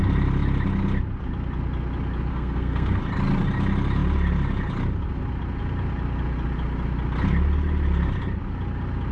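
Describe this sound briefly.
Peterbilt semi truck's diesel engine running, its revs rising and falling several times as the truck tries to pull out of packed snow.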